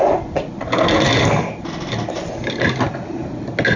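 Small plastic toy bulldozer rolled across a wooden tabletop, its wheels and parts clicking and rattling, with a quick run of louder clicks near the end.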